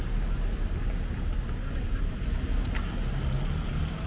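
City traffic on a rain-wet street: cars passing over wet pavement with a steady low rumble and hiss, and near the end an engine hum rising slightly in pitch as a car pulls away.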